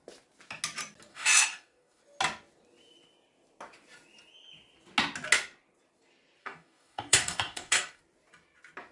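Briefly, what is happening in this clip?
Metal hanger hooks clacking and scraping on a metal wardrobe rail as shirts on hangers are hung up and pushed along, in irregular sharp clacks with a couple of quick clusters.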